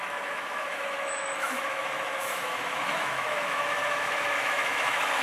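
Tractor-drawn aerial ladder fire truck's diesel engine running as the truck drives slowly around a corner toward the listener, getting steadily louder, with a steady whine over the engine noise. Two short hisses come about one and two seconds in.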